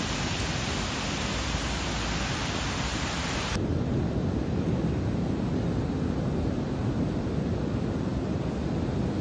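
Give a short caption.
Wind blowing on the microphone over the steady wash of ocean surf breaking on a beach.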